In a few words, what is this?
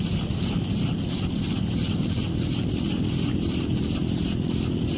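fishing reel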